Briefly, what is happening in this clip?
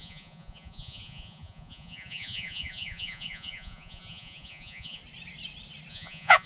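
A series of turkey yelps.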